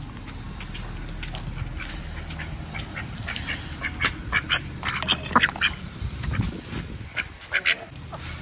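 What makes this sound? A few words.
duck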